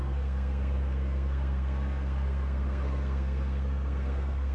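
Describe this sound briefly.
Massey Ferguson 3690 tractor engine running steadily under load as it pulls a six-furrow wagon plough, heard from inside the cab.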